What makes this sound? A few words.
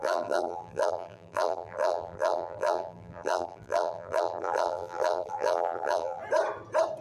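dog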